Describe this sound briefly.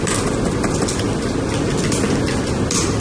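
A few scattered keystrokes from typing text on a tablet.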